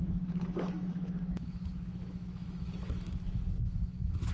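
A steady low mechanical hum under an uneven low rumble, with a few faint clicks and knocks.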